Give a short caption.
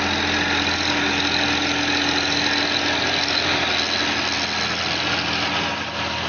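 Sonalika DI-50 RX tractor's diesel engine running steadily while pulling a rotary tiller through the soil.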